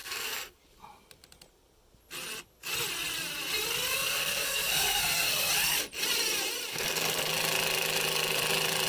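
Cordless impact driver driving a TrapEase composite deck screw through a composite deck board with no pre-drilling. A few short trigger blips come first, then the driver runs for about three seconds with its pitch rising and falling. After a brief break it runs steadily again.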